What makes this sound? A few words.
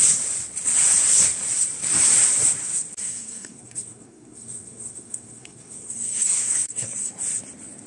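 tent fabric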